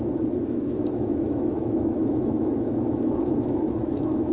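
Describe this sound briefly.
Steady cabin noise of a Hyundai Getz hatchback driving at road speed: an even low rumble of tyres on the road and engine.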